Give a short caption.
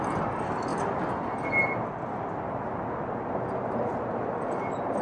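Steady road and traffic noise from a car driving along a city street.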